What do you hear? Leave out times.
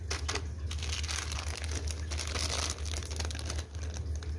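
Metallised plastic Bisconni Cocomo biscuit packets crinkling as they are handled.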